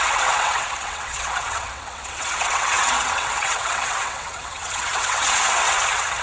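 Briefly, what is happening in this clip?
Sea waves breaking and washing on a beach.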